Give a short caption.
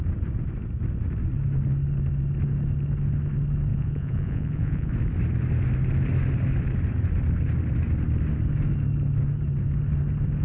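Motorcycle engine running under way, with heavy wind buffeting on the microphone.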